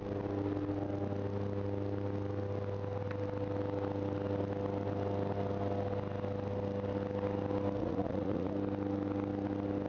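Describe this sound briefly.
Steady droning of the jump plane's engines and propellers heard from inside the cabin, a constant low hum of several held tones.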